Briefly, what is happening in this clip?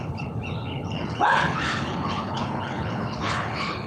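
A dog giving a few short barks.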